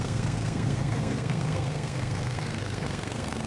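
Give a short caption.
Boat engine running steadily with a low hum, over the rush and hiss of water along the hull.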